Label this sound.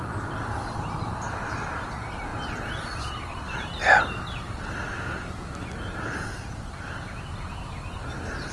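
turkey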